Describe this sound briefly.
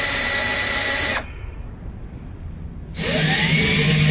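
Cordless drill driving a combination 1/4-20 drill-tap bit into the Jeep's steel frame rail, its motor whine shifting in pitch a couple of times as the load changes.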